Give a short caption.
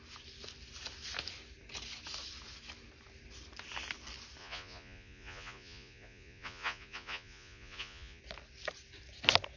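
Sheets of paper handled and rustled.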